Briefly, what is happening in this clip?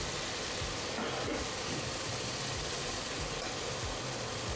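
Blackened white perch fillets sizzling steadily in a very hot cast-iron skillet as melted butter is spooned over them, over the steady hum of a range hood fan running at full. A few light metal clinks of the spoon against the pan and butter pot.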